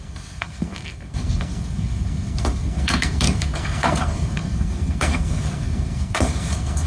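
Handling of a Mountain Buggy Urban Jungle stroller's frame and hood: about eight sharp clicks and knocks at irregular intervals, over a low rumble of handling noise that starts a second or two in.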